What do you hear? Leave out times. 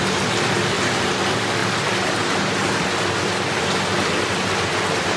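Corner spa bath with its jets running, the water churning and bubbling steadily, with a steady low hum beneath it.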